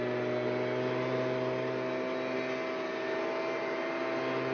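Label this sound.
leaf blower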